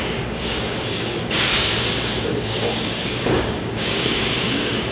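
A man breathing hard in forceful, hissing breaths, each lasting about a second, while he strains.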